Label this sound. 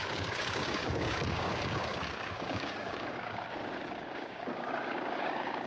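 propeller aircraft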